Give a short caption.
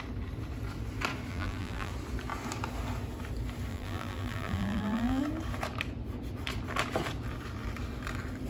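Transfer tape being slowly peeled off a vinyl wall decal and rubbed down against the wall with the fingers: faint crackling and scraping of the paper with scattered small clicks.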